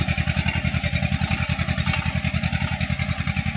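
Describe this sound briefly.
Massey Ferguson tractor's diesel engine running steadily under load as it pulls a tine cultivator through the soil.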